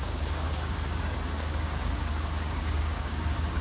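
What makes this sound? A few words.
vehicle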